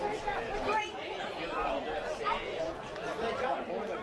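Overlapping chatter of several spectators talking at once near the microphone, with no single clear speaker.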